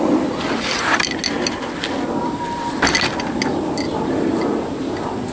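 Scattered light, sharp clicks and ticks: a cluster about a second in, the sharpest single click about three seconds in, and a few fainter ticks after it.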